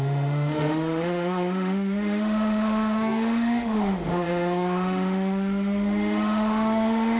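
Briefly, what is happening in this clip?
Renault Clio race car's engine heard from inside the cabin under hard acceleration.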